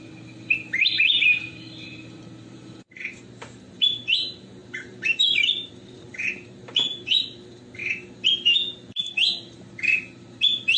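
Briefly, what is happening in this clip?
Ruby-throated bulbul singing.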